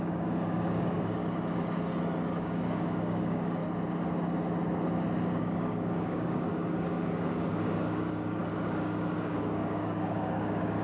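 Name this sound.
crane engine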